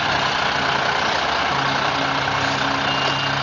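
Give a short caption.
Mercedes-Benz fire engine's diesel engine running close by as the truck manoeuvres slowly.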